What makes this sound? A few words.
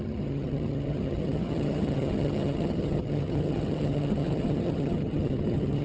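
wind noise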